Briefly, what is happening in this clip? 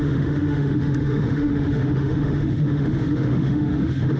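Turbine-powered unlimited racing hydroplane running flat out at about 170 mph, heard from a camera on its wing: a steady, unbroken drone of the engine and drivetrain under a wide rush of wind and spray noise.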